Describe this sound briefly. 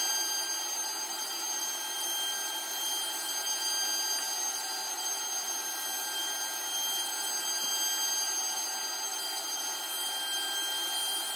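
Homemade CNC router's spindle whining steadily as its cutter mills a pocket into a white-coated chipboard panel, with a vacuum hose sucking up the chips.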